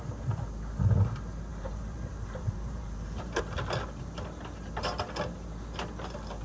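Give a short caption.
JCB backhoe loader's diesel engine running steadily while it digs, with a dozen or so short clanks and knocks from the working arm and bucket scattered through it.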